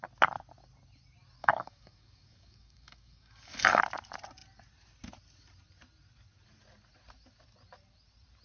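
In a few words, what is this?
hand work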